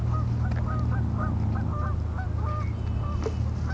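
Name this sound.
goose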